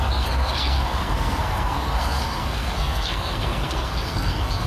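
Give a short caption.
Outdoor garden ambience: a steady low rumble of wind on the microphone, with small birds chirping on and off throughout.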